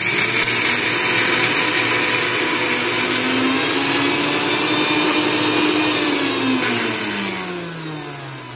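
Electric mixer grinder running at full speed, grinding a roasted pigeon-pea (toor dal), dried red chilli, garlic and coconut chutney with very little water. It is switched off about six or seven seconds in, and its motor whine falls in pitch as it spins down.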